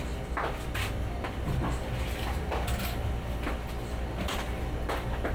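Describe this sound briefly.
Small plastic-wrapped goods being sorted by hand in a plastic tub: scattered light crinkles and clicks, a few sharper ones, over a low steady hum.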